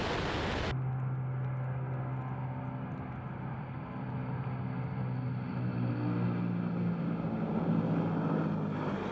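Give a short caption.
A loud, even rushing noise from a close on-board position gives way, after a cut, to the steady drone of a Tupolev Tu-95's Kuznetsov NK-12 turboprops with their contra-rotating propellers.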